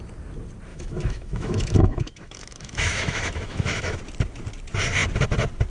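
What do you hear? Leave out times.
Mountain bike moving over a dirt woodland trail.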